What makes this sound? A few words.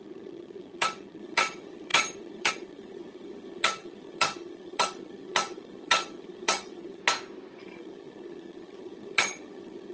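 hammer on anvil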